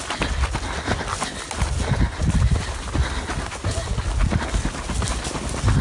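Footsteps of people jogging along a dry dirt track: a quick, irregular patter of footfalls over a low rumble on the microphone.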